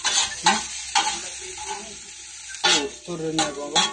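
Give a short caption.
Two flat metal spatulas clattering and scraping against a large flat griddle in quick runs of strikes, with short pauses, as chowmein noodles and egg are stir-fried over a steady sizzle.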